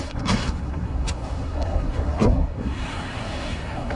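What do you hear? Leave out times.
Irregular knocks, thumps and clatter of plastic chemical buckets and cardboard boxes being handled in a pickup truck bed.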